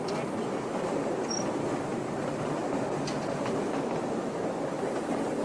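Steady rumble and clatter of a 1-foot-gauge miniature railroad's riding cars rolling along the track, with scattered clicks from the wheels on the rails. A brief high wheel squeal comes about a second in.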